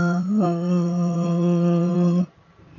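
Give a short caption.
A woman's voice holding a long vocal tone on one steady pitch, a light-language chant.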